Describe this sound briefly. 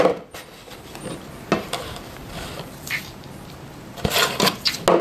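Small Shih Tzu–Maltese mix dog batting and pawing at a cardboard milk carton and scrabbling on a wooden floor: irregular taps, knocks and scuffles that come in bunches, with short pauses between.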